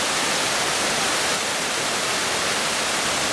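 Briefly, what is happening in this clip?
Waterfall pouring and splashing onto rock close by, a steady rushing hiss that never lets up.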